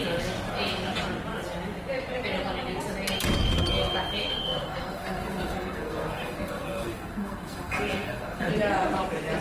This audio shows the different sounds that we can hear outside the library of the the library of the Faculty of Philosophy of the University.
You can hear:
- Sound of the door opening
- Door slaming shut
- The sound of the anti-theft system with the door open
- The sound of the anti-theft system with the door closed
- Background voices
Gear:
- Zoom h4n
- Cristina Ortiz Casillas
- Erica Arredondo Arosa
- Carlos Segura García
Madrid, Spain, 27 November 2018